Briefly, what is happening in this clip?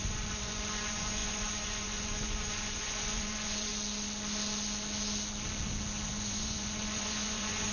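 Blade mCPX micro RC helicopter, with a brushless main motor and dual tail motors, running steadily in flight, heard loud and close from the camera mounted on its own frame: a constant high-pitched electric motor whine over rotor buzz.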